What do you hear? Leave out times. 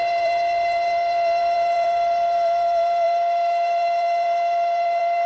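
Federal Signal Thunderbeam outdoor warning siren sounding a loud, steady tone.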